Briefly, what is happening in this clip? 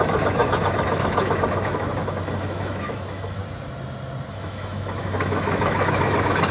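Doosan DX225LC-3 crawler excavator's diesel engine running steadily. It swells louder several times as the boom, arm and bucket are worked.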